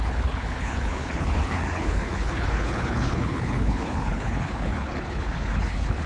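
Steady hum of distant city road traffic with a constant low rumble.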